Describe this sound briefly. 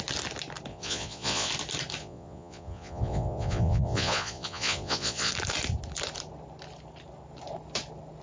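Thin plastic bags around soft clay blocks crinkling as they are handled.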